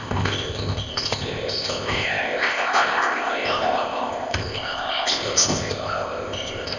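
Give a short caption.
Basketball bouncing on a hardwood gym floor during play, with voices of players and spectators calling out, echoing in the hall.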